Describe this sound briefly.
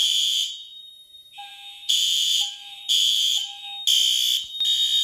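Fire alarm horns sound after a Pyrotronics MS-5 manual pull station is pulled.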